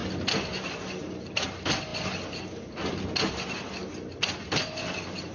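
Hexagonal wire-mesh weaving machine running, a steady mechanical clatter with a low hum and sharp metallic knocks roughly once a second.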